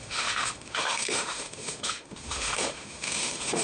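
Shiny foil gift wrapping crinkling and rustling in short, separate rustles as a small wrapped package is handled and opened.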